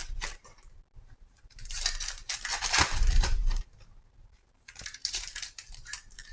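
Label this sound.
card pack wrapper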